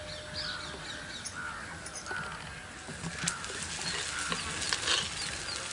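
Crows cawing over and over, two to three calls a second. From about halfway a crackling sizzle joins in: ghee spooned onto a bobbattu on the hot pan.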